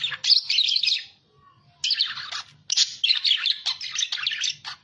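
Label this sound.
budgerigar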